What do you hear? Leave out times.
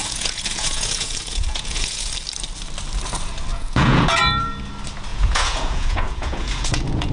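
Glowing oak coals being shovelled into a brick whole-hog pit: coals clinking and crackling against the steel shovel.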